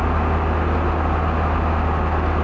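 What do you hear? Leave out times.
A car being driven: a steady, unbroken drone of engine and tyre noise with a strong low hum.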